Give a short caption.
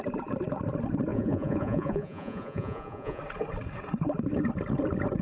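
Underwater sound of a diver breathing from a tank.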